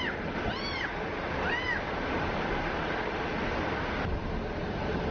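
Suburban electric train running, a steady rumble of the moving carriage heard from inside. Three short high squeals that rise and fall come in the first two seconds, about a second apart.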